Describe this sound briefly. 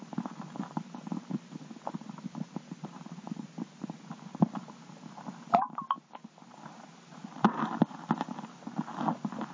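Muffled underwater knocking, clicks and a low rumble picked up by a camera submerged under the ice.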